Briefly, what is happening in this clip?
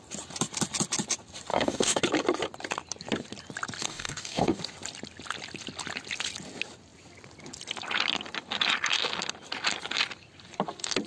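Hands sloshing and splashing muddy water in a small dug pit, pouring it over crystals to wash them, with irregular wet scraping and clicks of stone and crystal knocking together.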